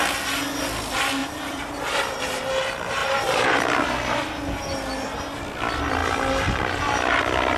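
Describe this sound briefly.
Electric RC helicopter flying with its rotor governed at 1800 rpm.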